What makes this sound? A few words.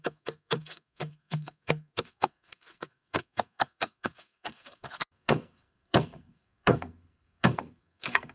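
bamboo chopping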